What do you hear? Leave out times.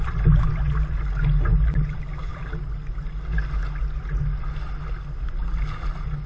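Water splashing and lapping close to the microphone as a kayak and a mute swan move through choppy water, with irregular louder splashes over a steady low rumble.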